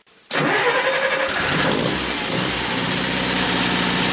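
Onan 12.5JC generator set, running on propane, starting up: the engine catches suddenly about half a second in, its speed settles over the next two seconds, and it then runs steadily.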